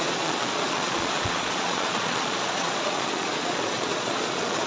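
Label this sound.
floodwater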